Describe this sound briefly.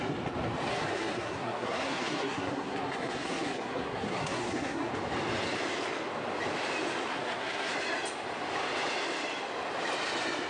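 CSX freight locomotive's multi-chime air horn sounding a series of long and short blasts as the train approaches.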